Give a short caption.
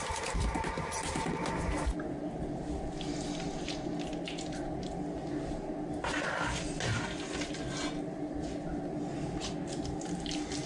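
Puff pastry sheet being unfolded on a metal baking tray.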